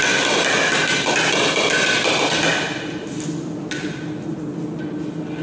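Hard plastic Jolly Egg dog toy knocking and clattering on a hard floor as a dog chases and pushes it with its nose: rapid knocks with a short ringing tone for about three seconds, then quieter, with one more knock about four seconds in.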